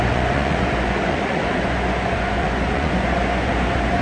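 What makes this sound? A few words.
machine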